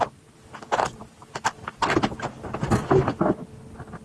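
Plastic flea collar being fitted around a small dog's neck: faint scraping and clicking as the strap is handled and pulled through its buckle, a few short sounds about a second in and more through the second half.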